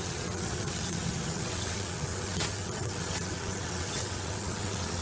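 Compressed-air paint spray gun hissing steadily as paint is laid on in a blend, over a steady low hum.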